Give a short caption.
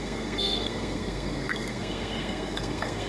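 Water splashing and dripping in a plastic tub as hands lift a handful of flowerhorn fish out of it, with a few short sharp drips or splashes.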